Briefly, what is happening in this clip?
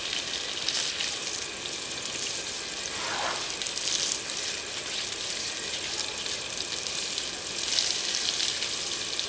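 Jet of water spraying onto an elephant's hide during its bath: a steady hiss, with a few brief louder swells of splashing.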